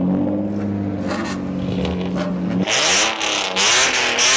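A kaido racer car's engine, exhausting through tall upswept pipes, holds a steady raised idle. About two and a half seconds in it is revved hard in several blips, the pitch swooping up and down with each one.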